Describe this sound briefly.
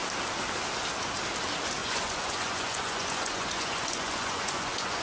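Steady rain: an even hiss with scattered sharp ticks of single drops, and no thunder.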